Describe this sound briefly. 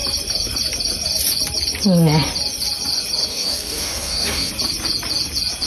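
Crickets chirping in a steady, fast, even pulse.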